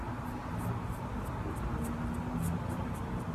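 A small brush's bristles stroked repeatedly over the hair at the hairline, a series of short, faint scratchy strokes at about three a second, as the baby hairs are laid down.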